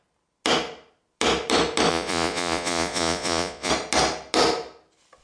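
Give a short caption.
Small hammer tapping a nail set to drive tiny nails through a brass label holder into a wooden drawer front. A few separate taps come first.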